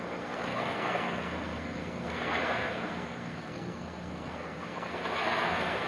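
Small waves of a calm sea washing onto a pebble beach, the wash swelling and fading about three times.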